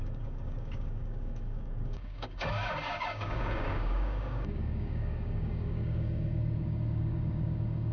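Diesel engines running, heard from inside a semi truck cab and a John Deere tractor cab. About two and a half seconds in there is a burst of rushing hiss. About halfway through, the sound changes sharply to a steadier, stronger low engine drone.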